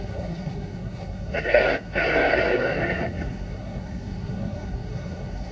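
Semi-truck diesel engine running steadily, a low drone heard from inside the cab while driving. A short voice sound cuts in over it about a second in and lasts under two seconds.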